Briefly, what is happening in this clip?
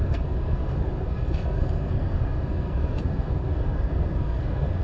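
Steady low rumble of a running car, with a few light clicks scattered through it.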